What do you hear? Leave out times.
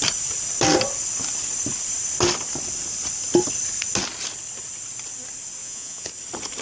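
Sharp knocks of a blade cutting bajakah root into pieces.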